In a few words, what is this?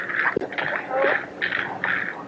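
dog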